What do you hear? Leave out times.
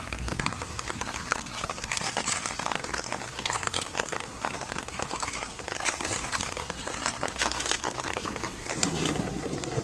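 Hands splashing, slapping and squelching in shallow muddy rice-field water while groping for fish: a dense run of small wet splashes and slaps.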